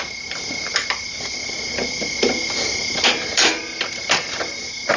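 Irregular small metal clicks and knocks as a motorcycle foot peg, its long mounting bolt and a spacer are handled and wiggled into line on the peg bracket, over a steady faint high-pitched tone.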